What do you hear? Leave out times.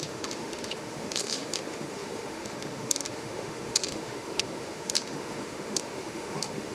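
Short crunching and scraping clicks over a steady low wash.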